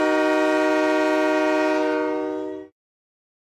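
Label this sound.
goal horn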